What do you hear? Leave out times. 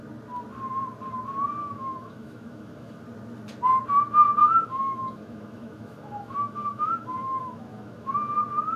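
A man whistling a tune in five short phrases with pauses between them; the first phrase is the loudest and highest.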